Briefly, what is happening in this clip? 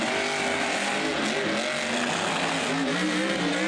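Monster truck engines running hard and revving, several engines at once, their pitch climbing and dropping as the trucks race around the dirt course.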